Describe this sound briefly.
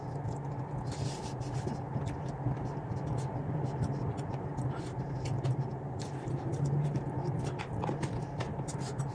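Steady low hum of a small room.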